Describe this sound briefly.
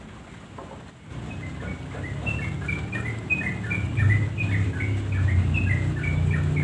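Female yellow-vented bulbul calling.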